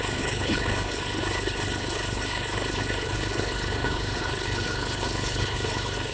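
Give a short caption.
Engine of a hose-fed high-volume herbicide spray rig running at a steady speed, driving the pump that feeds the spray wand. A few short sharp clicks sound through it.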